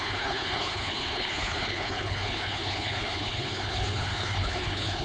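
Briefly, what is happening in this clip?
Airbus Beluga XL's twin Rolls-Royce Trent 700 turbofans running at low power as the aircraft rolls along the runway: a steady jet rumble with a wavering whine on top.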